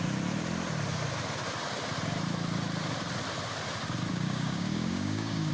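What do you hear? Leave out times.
A vehicle engine running, its note rising and falling several times, over a steady rush of water running off the landslide.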